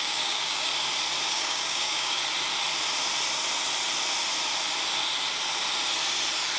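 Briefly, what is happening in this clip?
Vacuum cleaner running steadily, a loud even rush of air through a model-railway ballast vacuum head as it sucks loose ballast off the track.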